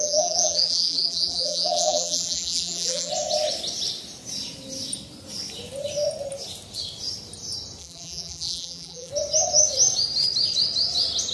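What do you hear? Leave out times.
Small birds chirping in rapid high trills.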